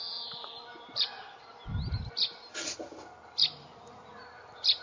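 A bird calling: a drawn-out high note, then short, sharp high chirps repeated about once a second. A low thump comes about two seconds in.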